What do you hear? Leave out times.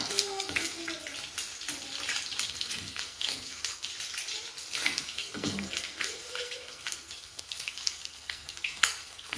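Slices of boiled spleen frying in hot oil in a pan: a steady crackling and spattering of many quick sharp pops, as the slices are given a brief sear.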